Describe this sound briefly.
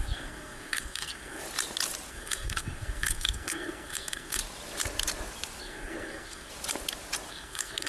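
Secateurs snipping through heather stems: a long series of sharp, irregularly spaced snips.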